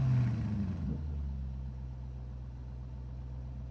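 An engine revving, the note falling and easing off about a second in as it settles to a steady idle.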